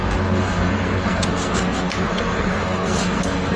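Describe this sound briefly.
Small scissors snipping adhesive tape: faint, irregular snips spread through.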